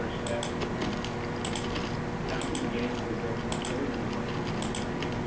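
Computer mouse clicking at a steady pace, about once a second, five clicks in all. Each click is a quick double tick as the button is pressed and released, re-running an online list randomizer.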